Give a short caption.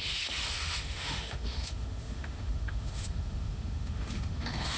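Pages of a Pentalic paper sketchbook being turned by hand.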